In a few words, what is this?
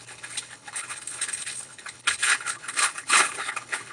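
foil wrapper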